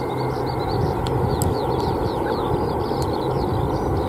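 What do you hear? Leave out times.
Many small birds chirping continually, over the faint low drone of a distant twin-engine propeller plane.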